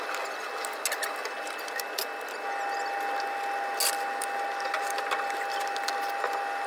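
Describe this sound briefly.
Kitchen work sounds.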